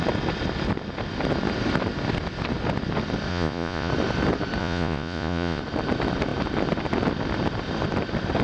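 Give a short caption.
Honda VFR800's V4 engine running at steady cruising speed, with loud wind rush over the bike-mounted camera's microphone. The sound is an even, unbroken rushing drone with a faint steady whine on top.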